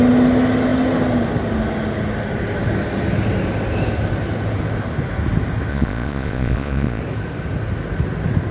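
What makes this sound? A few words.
street traffic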